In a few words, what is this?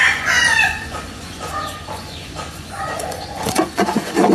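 rooster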